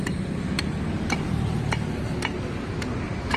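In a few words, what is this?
wood chopping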